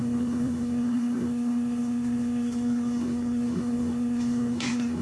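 Kitchen range hood exhaust fan running with a steady electric hum.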